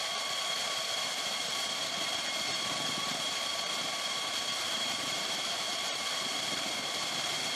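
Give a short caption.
V-22 Osprey tiltrotor's rotor and turboshaft engine noise as it lifts off the flight deck and flies away, loud and rumbling.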